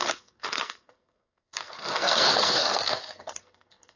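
Bugles corn snacks poured from their crinkly plastic bag into a brown paper sack. A few short crackles of the bag come first, then a dense rattling rush of the crisp snacks tumbling against the paper for about two seconds.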